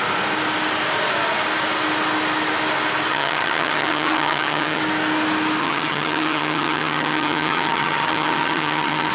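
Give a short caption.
Schindler hydraulic lift running through a ride, a steady whirring hum with a constant low tone and no breaks.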